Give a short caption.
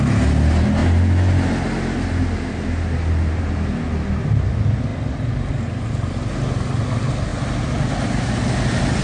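Motor scooter engine running as it rides through shallow floodwater.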